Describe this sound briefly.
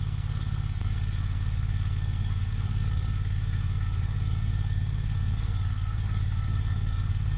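A TimberKing portable sawmill's engine idling steadily, with no log being cut.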